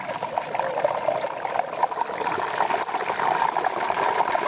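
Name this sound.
frying oil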